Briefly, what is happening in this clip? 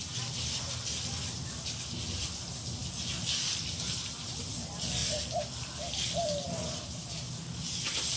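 Water from a garden hose spraying onto a dog's coat and splashing on wet concrete, a steady, changing hiss.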